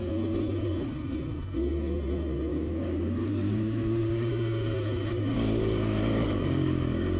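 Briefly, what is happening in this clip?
Dirt bike engine running under way, its pitch rising and falling with the throttle, with scattered knocks and rattles.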